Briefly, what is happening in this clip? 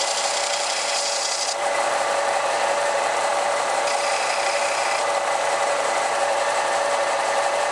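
Belt sander running steadily with a constant motor hum.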